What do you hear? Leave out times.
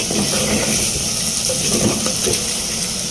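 Chopped onions, garlic and green chillies sizzling in hot sesame oil in a clay pot, with frequent small crackles. A wooden spatula stirs them, scraping and knocking against the pot.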